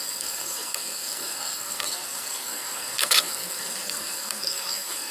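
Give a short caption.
A steady high-pitched chirring of insects runs throughout.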